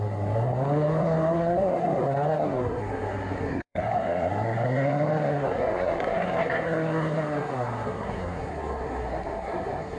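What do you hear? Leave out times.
Off-road 4x4 engines revving up and down again and again under load as the vehicles churn over snow and ice.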